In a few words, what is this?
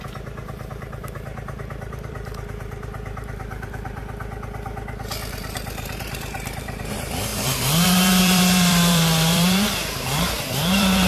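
chainsaw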